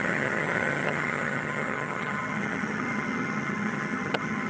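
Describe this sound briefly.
Tractor engine running steadily under load while tilling, heard from inside the cab.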